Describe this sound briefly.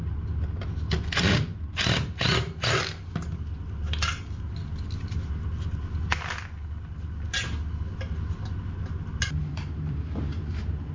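Short repeated bursts of a power tool, along with knocks, during work to remove an old toilet, over a steady low hum.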